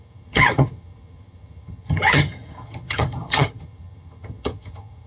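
Sharp metal clacks and knocks from a Hornady Lock-N-Load AP reloading press being worked, its case-activated Bench Rest powder measure throwing a charge. There are about five knocks, the loudest about two seconds in with a brief metallic ring.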